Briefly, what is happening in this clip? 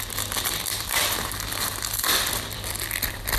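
Clear plastic bag crinkling and crackling as it is handled and opened.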